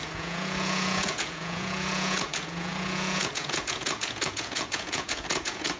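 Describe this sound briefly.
Nerf Ultra One blaster's flywheel motors whirring while several darts are fired, each shot a sharp crack, the motor hum building between shots.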